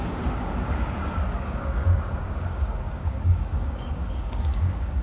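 Steady low outdoor rumble, with a few faint high bird chirps about one and a half to three and a half seconds in.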